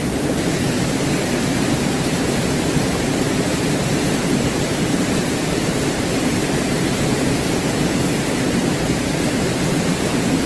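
Steady rushing of running water from a small mountain stream and its little waterfall.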